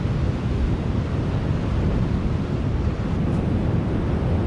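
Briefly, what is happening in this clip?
Steady rushing noise of ocean surf on a coastal rock platform, with wind on the microphone.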